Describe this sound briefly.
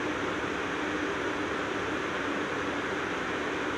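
R62A subway car running through a tunnel, with a steady rumble and rail noise.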